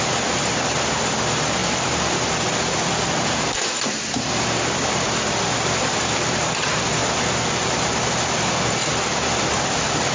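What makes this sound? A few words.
drop tester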